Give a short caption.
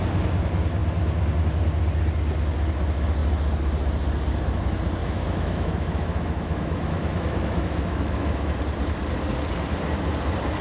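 BNSF freight diesel locomotives rumbling as a stack train approaches and passes, a low, steady, loud rumble.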